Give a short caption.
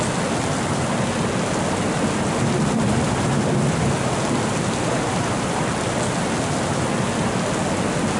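Steady rain falling, an even hiss.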